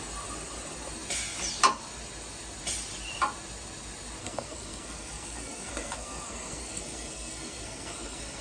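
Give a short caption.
Steady machine-shop background rumble and hiss, with a few sharp knocks.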